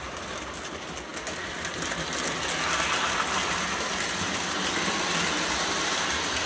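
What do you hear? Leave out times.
Lionel 763E Hudson O-gauge toy locomotive running on three-rail tinplate track, with its electric motor and gears whirring and its wheels clattering over the rails.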